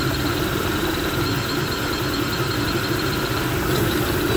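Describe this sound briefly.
Voron V2.4 CoreXY 3D printer printing at high speed.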